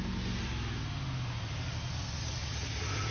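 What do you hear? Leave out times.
Small-block Chevy 305 V8 in a 1989 Chevrolet CK1500 pickup, revved up and down repeatedly at the exhaust while diesel is drawn into its intake through a hose, burning it off as thick white smoke.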